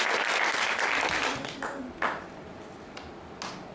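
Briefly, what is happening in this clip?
Theatre audience applauding.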